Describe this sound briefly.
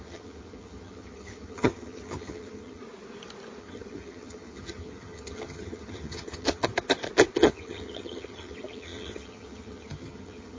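Honeybees humming steadily around an open hive.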